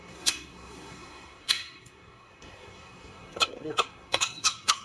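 Hammer striking a steel punch to set rivets through a brake lining into a truck brake shoe. Two single metallic blows come first, then a quick run of about five blows in the second half.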